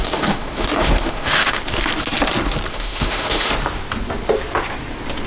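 Vinyl LP sleeves being flipped through by hand on a shelf: a faint, irregular run of cardboard rustles and swishes as the records slide against each other.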